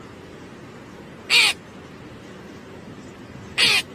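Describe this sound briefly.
Crow cawing: four short, harsh caws, the first two close together.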